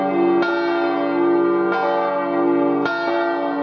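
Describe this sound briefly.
Full peal of five swinging church bells cast by Rüetschi of Aarau, tuned D, F, G, B-flat and C, ringing together to call to Sunday service.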